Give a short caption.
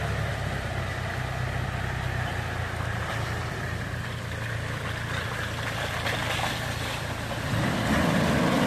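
Toyota Land Cruiser 70-series 4x4 crawling through deep mud, its engine a low steady drone under load.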